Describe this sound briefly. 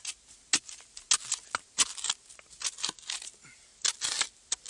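Small metal spade blade chopping and scraping into hard-packed, gravelly riverbed mud.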